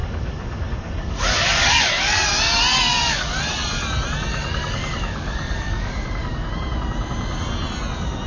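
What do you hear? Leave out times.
FPV racing quadcopter's brushless motors whining as it flies.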